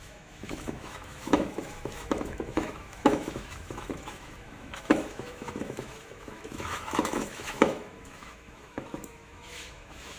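Irregular knocks and taps of whole fish and fingers against a metal pot as the fish are packed in, a denser run of handling sounds near the end.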